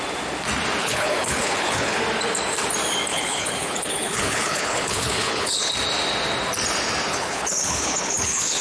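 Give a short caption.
A basketball game in play: the ball bouncing on the court and basketball shoes squeaking on the floor.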